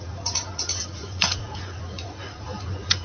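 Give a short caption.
Computer keyboard and mouse being clicked: a handful of scattered sharp clicks.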